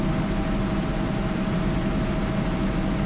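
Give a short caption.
Helicopter in steady cruising flight, heard from inside the cabin: a constant loud rumble of rotor and engine noise with a steady mid-pitched whine and a fainter high whine over it.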